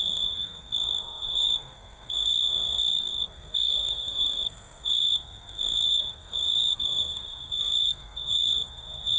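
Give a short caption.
Night chorus of crickets.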